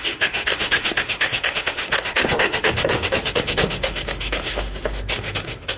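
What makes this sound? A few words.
scissors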